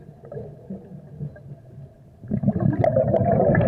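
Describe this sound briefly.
Scuba diver breathing underwater through a regulator.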